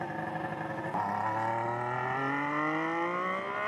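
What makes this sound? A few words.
motorcycle engine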